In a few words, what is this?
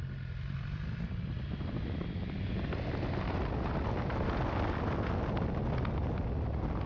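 motorcycle engine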